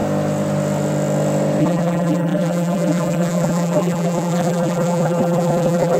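Steady electrical hum of aquarium equipment, an air or water pump, with a constant hiss of water and rising bubbles.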